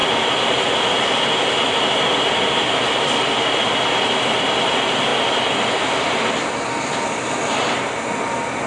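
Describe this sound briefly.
Lucas model 41 horizontal boring mill running, a steady mechanical hum with gear whine.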